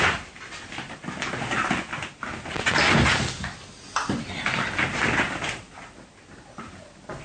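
Puppies scuffling in play over a braided rope toy on foam floor mats, with rustling and a few sharp knocks; busiest about two and a half seconds in.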